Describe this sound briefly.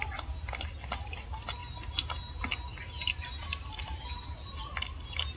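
Baby macaque chewing bread: faint, irregular little clicks and smacks of eating.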